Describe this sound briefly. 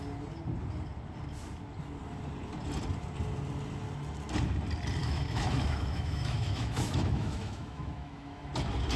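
Peterbilt 520 McNeilus ZR garbage truck running close by, its engine rumbling steadily.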